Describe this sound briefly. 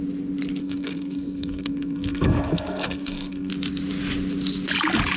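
A steady low motor hum.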